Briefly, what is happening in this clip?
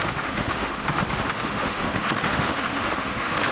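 Wind rushing over the microphone held at the window of a moving bus, mixed with the bus's engine and tyre noise on the highway.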